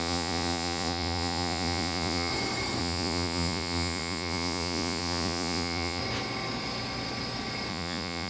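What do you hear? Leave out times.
Haas HL-2 CNC lathe running with a steady hum and a high whine while its X-axis cross slide and tool turret are jogged along the ways.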